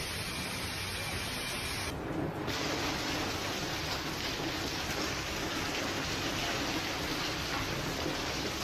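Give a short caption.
Large hailstones pelting the ground and nearby surfaces in a heavy hailstorm: a dense, steady hiss of countless impacts, like heavy rain.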